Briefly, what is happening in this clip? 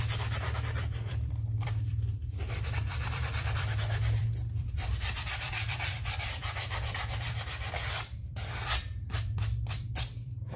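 New Land Rover Defender handbrake shoe linings being roughed up by hand with 150-grit abrasive cloth: fast back-and-forth rubbing strokes that pause briefly a few times, ending in a few slower single strokes. The scuffing is done so the new shoes bed in and grip.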